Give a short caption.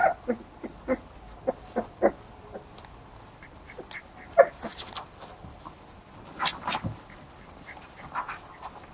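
Very young puppies in a litter making short, high squeaks and whimpers.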